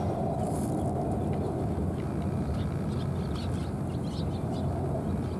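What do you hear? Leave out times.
Steady low outdoor rumble.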